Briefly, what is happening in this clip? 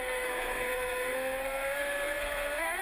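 Traxxas Spartan RC boat's brushless electric motor running on the water, with water rushing along the hull.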